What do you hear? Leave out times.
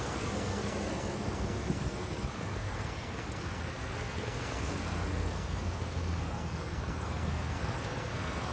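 Heavy rain pouring steadily, with cars driving through floodwater and throwing up spray that swells the hiss now and then, over a continuous low rumble.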